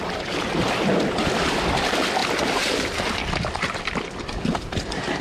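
Shallow river water sloshing and splashing at the bank, with scattered knocks and clicks, as a sockeye salmon is brought out of the water onto gravel.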